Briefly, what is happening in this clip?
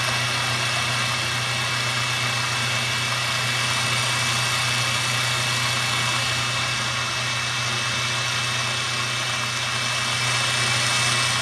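Grizzly G0759 milling machine running an automatic cut.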